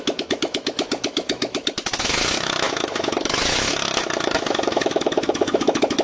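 Royal Enfield Bullet 500's single-cylinder engine idling with an even beat of about eleven pulses a second, freshly rebuilt with new piston rings and reground head valves to cure oil burning. About one and a half seconds in, a louder rushing sound lasting almost two seconds covers the beat.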